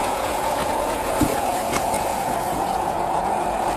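1/10-scale RC Land Cruiser crawler's electric motor and gearbox whining steadily as it drives through shallow muddy water, with water splashing around the tyres.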